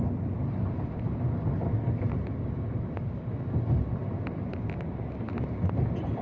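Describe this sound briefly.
Inside the cabin of a Toyota taxi on the move: steady low engine and road rumble, with scattered light clicks and knocks.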